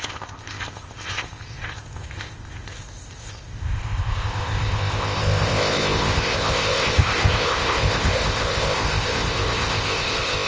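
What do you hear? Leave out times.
Regional passenger train crossing a rail bridge overhead.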